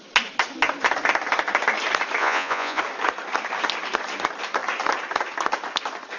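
A group of people applauding with hand claps, breaking out suddenly about half a second in and keeping up a steady clatter.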